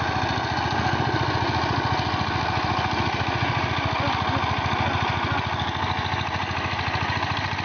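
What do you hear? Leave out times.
Walk-behind power tiller's single-cylinder engine running steadily as the machine works through deep paddy mud.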